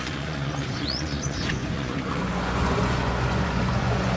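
Boat motor running with a steady low hum that grows louder about two and a half seconds in. Two brief high rising whistles sound about a second in.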